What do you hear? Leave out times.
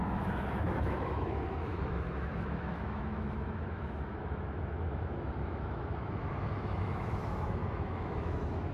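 Interstate highway traffic.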